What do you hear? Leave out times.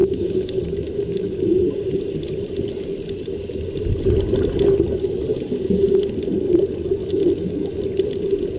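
Surface-fed air supply of an underwater-walking diving helmet.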